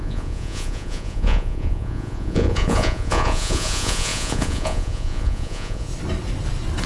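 Household knocks and clatters: two sharp knocks about a second apart, then a few smaller clicks and a short hiss.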